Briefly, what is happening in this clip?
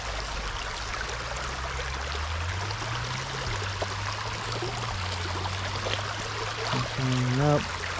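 Creek water running steadily, a constant rushing hiss.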